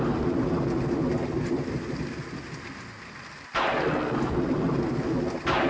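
Thunder rolling over steady rain. The rumble fades, then a new loud clap breaks in about three and a half seconds in, and a second sharp crack follows about two seconds later, each trailing into a rumble.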